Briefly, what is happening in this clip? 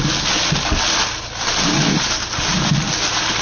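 Clear plastic bag crinkling and rustling as a wrapped waffle maker is pulled out of its cardboard box and handled on a counter, with several dull knocks of the appliance and box.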